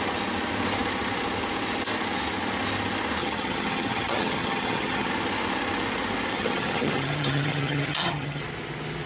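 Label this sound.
washing machine motor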